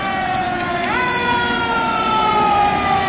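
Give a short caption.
Fire truck siren wailing: its pitch rises sharply.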